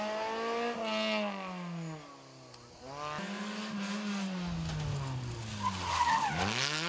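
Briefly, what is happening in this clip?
Suzuki Swift rally car engines revving hard as the cars pass one after another, the engine note rising and falling again and again with acceleration, braking and gear changes.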